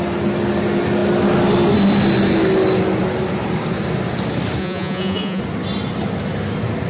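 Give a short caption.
Road traffic running past, engines and tyres, with vehicle horns sounding.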